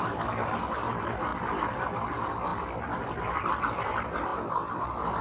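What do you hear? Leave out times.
Motorcycle engine running steadily while riding at cruising speed, with wind and road noise buffeting the rider's microphone.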